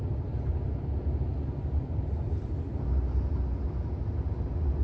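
Steady low rumble of a moving truck's engine and road noise, heard from inside the cab.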